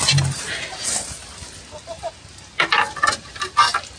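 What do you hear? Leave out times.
An animal chewing and crunching a hard biscuit: irregular sharp crunches and clicks.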